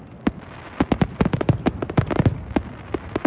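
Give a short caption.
Fireworks display: a dense barrage of aerial shells bursting, with rapid bangs and crackling and several bigger swells.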